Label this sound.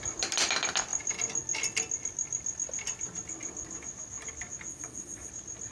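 cricket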